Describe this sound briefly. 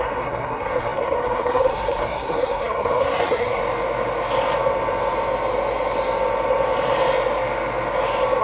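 Benchtop belt sander running steadily, with a scratchy grinding that swells and fades again and again as a wooden spatula blank is pressed against the belt to shape it.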